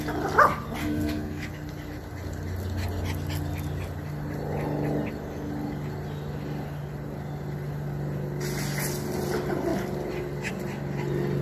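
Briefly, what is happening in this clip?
Small dog whining in drawn-out, wavering whimpers.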